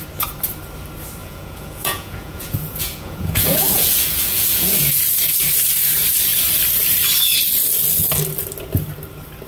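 Water running from a pull-down kitchen faucet sprayer into a stainless steel sink for about five seconds, starting and stopping abruptly as the sink is rinsed. A few light knocks come before it.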